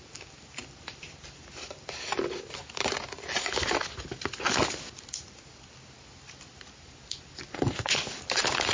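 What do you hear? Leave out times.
Hands working soft slime and a thin plastic mould tray: sticky crackling and crinkling.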